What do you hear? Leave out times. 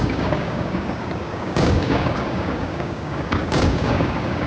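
Fireworks.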